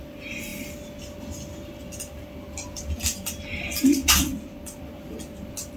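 Kittens scrabbling and rustling against a woven plastic basket as they squirm over each other: scattered soft scratches and clicks, a little louder about three and a half seconds in, over a faint steady hum.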